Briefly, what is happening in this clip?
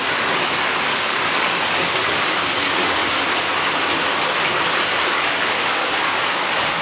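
00 gauge model trains running along the layout's track: a steady rushing noise of small wheels on the rails and the locomotives' electric motors.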